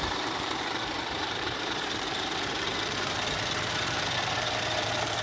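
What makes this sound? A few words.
truck engine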